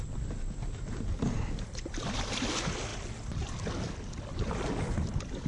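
Kayak paddle splashing through the water in strokes, over a low wind rumble on the microphone.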